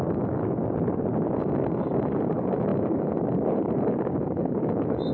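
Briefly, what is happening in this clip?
Steady wind noise buffeting the microphone.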